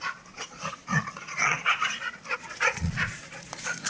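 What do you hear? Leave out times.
Two dogs play-fighting and growling at each other in short, irregular bursts.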